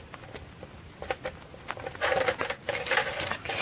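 Metal embossing stylus pressing and tapping dots into cardstock through a plastic scoring-plate template, with faint ticks. About two seconds in, the plastic template sheet is lifted and slid off, giving a louder rustle with sharp clicks.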